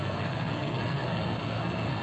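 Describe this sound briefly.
Gas brazing torch burning steadily with a hiss and low rumble as its flame heats a copper refrigerant-pipe joint on a refrigerator condenser for brazing.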